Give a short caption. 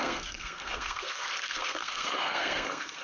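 A hooked largemouth bass of about a pound being reeled in across the pond surface, splashing and churning the water as it comes.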